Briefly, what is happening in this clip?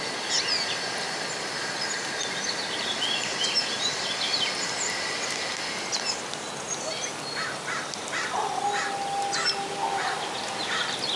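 Several small birds chirping and twittering.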